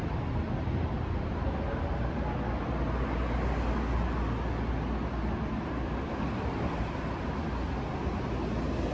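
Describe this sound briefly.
MARTA rapid-transit train running along the track past the platform: a steady rumble with a low hum, with some wind noise on the microphone.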